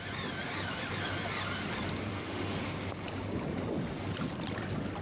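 Steady wind on the microphone and water moving around a small boat, with a single sharp click about three seconds in.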